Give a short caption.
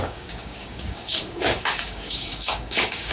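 A deck of divination cards shuffled by hand: faint, irregular flicks and slaps of cards sliding over one another.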